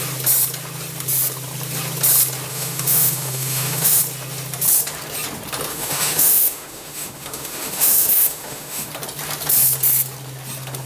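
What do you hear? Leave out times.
Automatic circuit-breaker assembly machine running.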